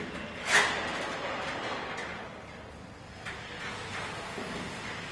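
Steel crane chains and hooks clanking against a steel frame, one sharp clank a little under a second in and lighter knocks later, over the steady noise of a factory hall.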